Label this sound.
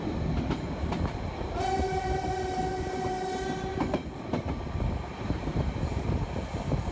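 train horn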